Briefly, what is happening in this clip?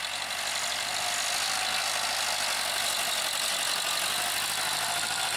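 TAFE 5900 DI tractor's diesel engine running steadily while it pulls a tine cultivator through the soil, with a high whine over the engine note.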